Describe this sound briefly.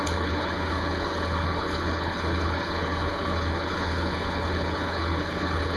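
Steady low electrical hum under a constant hiss, with a few faint ticks.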